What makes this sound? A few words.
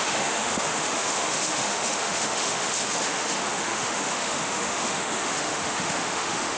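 river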